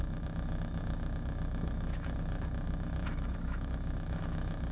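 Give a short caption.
Nissan Sunny GTi-R rally car's turbocharged four-cylinder engine idling steadily, heard from inside the cabin while the car stands waiting.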